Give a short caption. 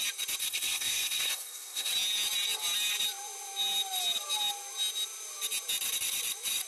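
Turning tool cutting into a large plane-wood bowl spinning on a wood lathe, with the lathe's steady hum underneath. The cuts come as short, lighter scraping strokes for most of the time.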